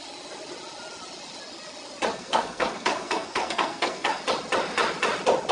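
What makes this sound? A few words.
hammer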